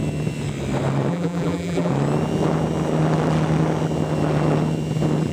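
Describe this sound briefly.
Model airplane's motor and propeller heard from a camera mounted on the plane: a steady hum with a thin higher whine over rushing wind noise.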